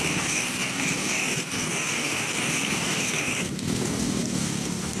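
A fishing boat's engine running steadily with a fast, even pulse. About three and a half seconds in, a higher hiss drops away and a steadier, lower hum comes in.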